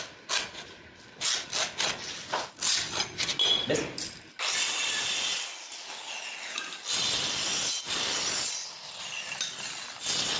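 Short scrapes and taps of marking out a plywood strip with a steel square. About four seconds in, a Stanley handheld electric cutter starts cutting through the plywood with a steady noise that eases briefly a few times.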